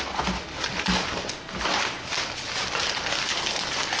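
Crinkling and rustling of a sealed abdominal-pad packet being drawn out of a nylon pouch pocket and handled, in scattered short crackles.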